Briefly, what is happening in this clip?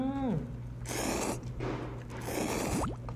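Ramen noodles being slurped hard, about five loud slurps in quick succession.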